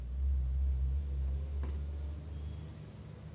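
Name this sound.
traffic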